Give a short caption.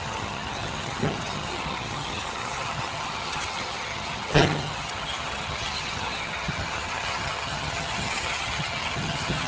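Steam locomotive, the Southern Railway King Arthur class 4-6-0 No. 30777 Sir Lamiel, working along the line: a steady rush of exhaust and running-gear noise.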